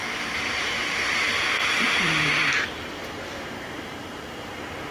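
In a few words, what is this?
vape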